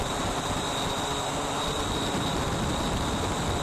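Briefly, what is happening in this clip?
Walkera Voyager 3 quadcopter's electric motors and propellers whirring steadily close to the microphone, their pitch shifting a little as the throttle changes, over a rushing of air, with a thin steady high whine.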